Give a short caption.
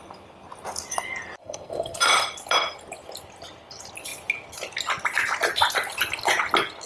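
Golden retriever puppy and kitten eating from one bowl.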